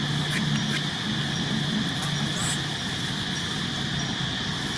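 Steady high-pitched insect drone in the background, with a few faint clicks and rustles. A low hum underneath fades out about halfway through.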